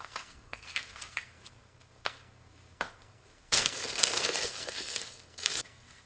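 A few light clicks and taps of small packaging being handled, then about a second and a half of loud crackling rustle as crinkled paper shred filler is disturbed while a boxed item is lifted out of a gift box, with one more short rustle near the end.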